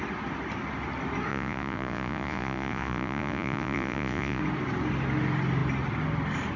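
Steady background rumble and hiss, with a faint low hum that swells a little about four and a half seconds in.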